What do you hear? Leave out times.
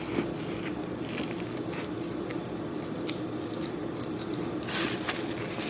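A person biting into and chewing a flour-tortilla burrito: wet mouth smacks, small crunches and clicks scattered at irregular intervals over a steady low hum.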